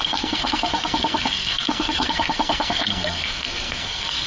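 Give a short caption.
Water sloshing and trickling as a plastic gold pan of sand and gravel is dipped and worked in a bucket of muddy water, washing the sand off. Several short runs of quick, even pulsing come and go.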